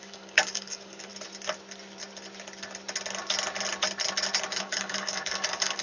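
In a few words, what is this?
metal parts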